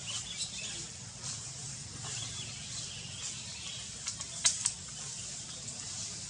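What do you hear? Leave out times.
Outdoor ambience.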